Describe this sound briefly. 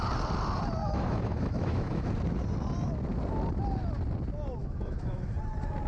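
Wind buffeting the microphone and the rumble of a wooden roller coaster train running down a drop.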